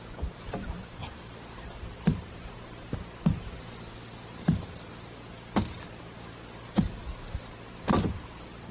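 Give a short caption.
Sharp chopping and knocking strikes of hand tools working wood and earth: a few widely spaced knocks.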